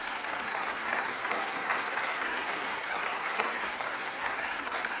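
Applause from a large seated audience of parliament members: many people clapping steadily, easing off slightly near the end.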